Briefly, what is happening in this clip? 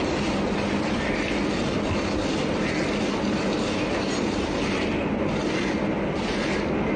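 Cow being milked by hand into a steel pail: jets of milk squirting into the milk already in the bucket, a steady frothy swishing.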